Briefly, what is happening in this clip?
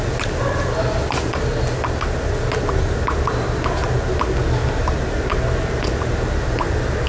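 Scattered small clicks and smacks at irregular intervals, over a low steady hum.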